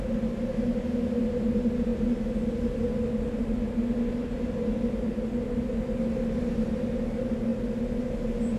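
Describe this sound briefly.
Background score: a low sustained drone of two held tones over a steady low rumble, unchanging throughout.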